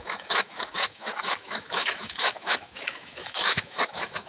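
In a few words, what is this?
hand saw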